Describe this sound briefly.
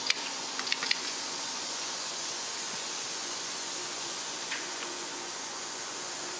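Gun drilling machine standing under power with its motors and pumps running, a steady hum and hiss.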